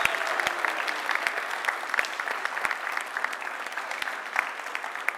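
An audience clapping, a dense patter of many hands that eases off slightly toward the end.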